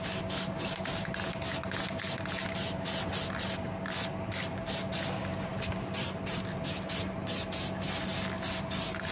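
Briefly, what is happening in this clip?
Aerosol spray-paint can hissing in many short bursts with brief pauses, laying the final coat of black paint on a car door handle.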